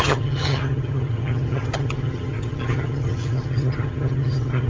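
A steady low hum in the room, with a short clatter of light metal knocks near the start as the aluminium cylinder head is handled on the bench, then a few faint ticks.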